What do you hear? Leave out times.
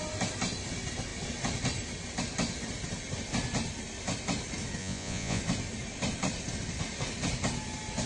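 Rajdhani Express passenger coaches passing at speed.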